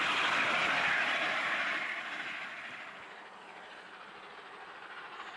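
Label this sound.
steam whistle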